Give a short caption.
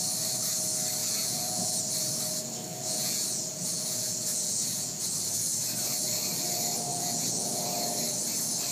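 Yo-yo spinning on its string during a trick: a steady high hiss of string friction with a faint whine and light clicks.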